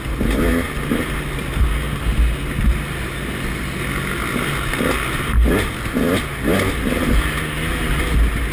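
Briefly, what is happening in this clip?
KTM 200 XC-W single-cylinder two-stroke dirt bike engine revving up and down as it is ridden over rough woods trail, with frequent dull thumps from the bumps.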